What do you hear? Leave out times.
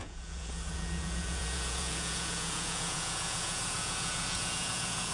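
GM LS1 5.7-litre V8 idling steadily, with no tick heard now that a $3 part has fixed the ticking noise.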